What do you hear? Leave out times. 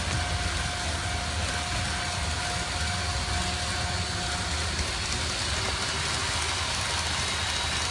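N gauge model trains running on the layout: a steady rumble and hiss of wheels rolling on the track.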